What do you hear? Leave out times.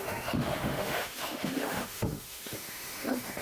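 Garden hose spraying water onto a plastic kayak hull, rinsing it off.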